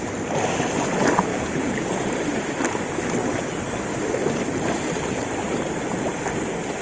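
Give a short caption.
Small sea waves lapping and splashing against shore rocks: a steady, uneven wash of water.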